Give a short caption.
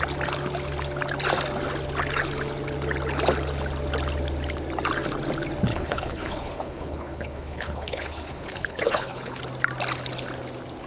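Water splashing and lapping against the hull of a moving kayak, close to the camera, over a steady low hum.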